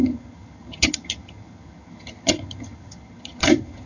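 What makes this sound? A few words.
building bricks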